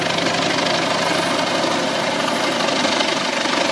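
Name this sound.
helicopter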